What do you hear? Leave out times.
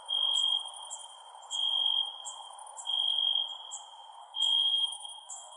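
Crickets chirping at night.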